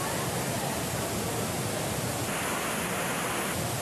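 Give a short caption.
Factory clatter with a few sharp clicks.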